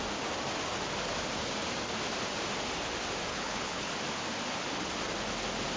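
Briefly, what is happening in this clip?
Steady rush of a fast-flowing waterfall and river below, with a few faint low thumps.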